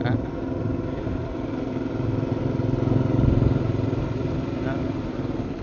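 Motorbike engine running steadily at an even speed while being ridden along the road.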